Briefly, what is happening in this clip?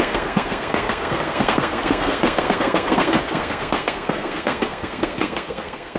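Suburban electric train running along the track, heard from aboard: a dense, irregular clatter of clicks and knocks from the wheels and carriage over a steady rumble.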